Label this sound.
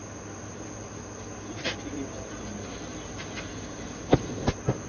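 metal tools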